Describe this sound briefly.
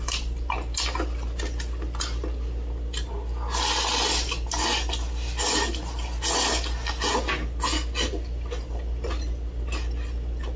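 Eating sounds: chewing of jjolmyeon noodles and tteokbokki rice cakes, with chopsticks clicking against a disposable bowl many times.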